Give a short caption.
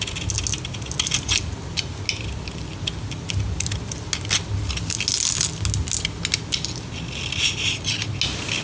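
Utility-knife blade shaving and scraping a dry bar of Fax soap, crisp crackling and snapping as flakes break off. The strokes come in irregular short scraping runs with sharp separate clicks between them.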